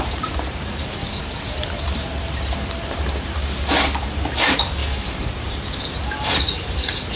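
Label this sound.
water splash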